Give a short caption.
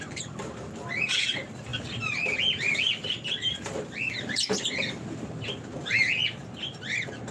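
Several lovebirds chirping in short, rising-and-falling calls, one after another, with a flutter of wings as a bird flies in to the perch.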